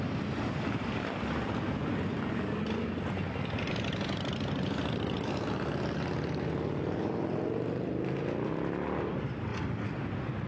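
Loud motorcycle engines running close by, one of them revving up with its pitch climbing about eight seconds in.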